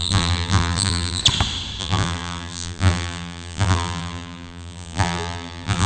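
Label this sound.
basketball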